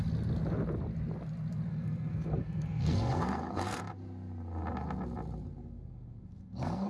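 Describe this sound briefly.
Dodge Ram 1500 4.7-litre V8 exhaust, run through a 3-inch glass pack and split into dual 2¼-inch pipes with black tips, idling steadily.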